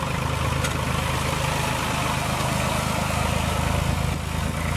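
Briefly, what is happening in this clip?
Massey Ferguson 245 tractor's Perkins three-cylinder diesel engine running steadily as the tractor is driven around.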